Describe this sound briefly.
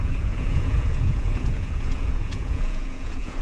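Wind buffeting the microphone during a mountain bike ride on a dirt trail, over the rolling noise of the tyres.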